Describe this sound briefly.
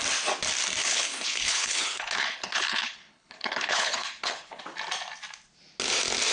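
Hand tools and bolts clinking against the BMW N20 engine's cylinder head as it is taken apart: a run of light metallic clicks and clinks, some ringing.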